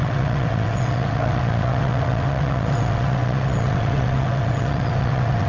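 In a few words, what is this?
crane engine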